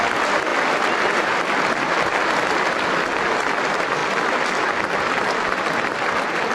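Large stadium crowd applauding steadily, a dense wash of many hands clapping.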